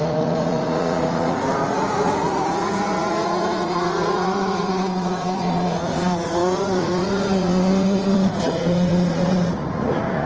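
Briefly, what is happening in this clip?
Off-road motorcycle engines racing on sand, their pitch rising and falling as the riders open and close the throttle.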